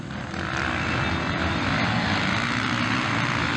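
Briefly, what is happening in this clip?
Engines of several motocross dirt bikes racing at full throttle together.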